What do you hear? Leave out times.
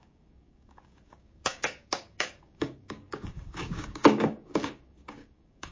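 Toy play-food being cut with a wooden toy knife: plastic fruit and vegetable halves joined by a hook-and-loop patch rip apart in short rasping bursts. Clicks and taps of the knife and plastic pieces come at irregular intervals.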